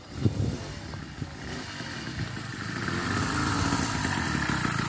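80cc two-stroke motorized-bicycle engine running under way, getting louder over the first three seconds, then steady.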